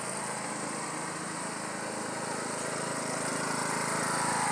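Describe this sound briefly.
John Deere riding lawn mower's engine running steadily under load while towing a rider on a sled through mud, growing louder and quieter as the mower moves about.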